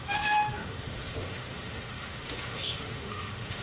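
Seed-metering mechanism of a draft-animal seeder being turned slowly by hand, giving a few faint, sparse clicks and a short faint squeak over quiet background. A brief voice-like sound comes about a third of a second in.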